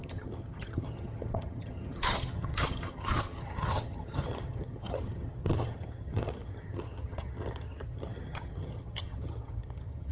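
Crisp papad (poppadom) being bitten and chewed close to the microphone: a run of loud, sharp crunches about one and a half to three and a half seconds in, then quieter, sparser chewing.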